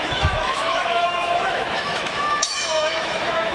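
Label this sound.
bell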